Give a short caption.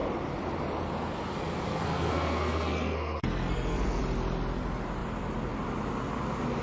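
Highway traffic with heavy trucks driving past: a steady, loud drone of diesel engines and tyre noise. The sound changes abruptly several times, as one passing vehicle gives way to another.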